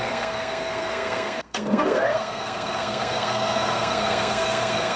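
Small metal lathe running steadily, its motor giving a steady whine as it turns down a steel arrow field point. The sound drops out briefly just under one and a half seconds in, followed by a short sweep in pitch. The lathe then runs on with a hand file rasping against the spinning work.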